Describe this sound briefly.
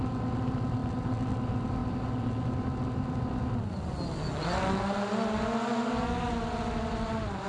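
Hubsan X4 Pro quadcopter's motors and propellers running at a steady high hum in flight.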